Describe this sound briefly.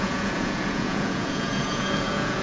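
Malachite being ground and polished on a bench machine's spinning polishing wheel: a steady rubbing and grinding over the machine's running motor.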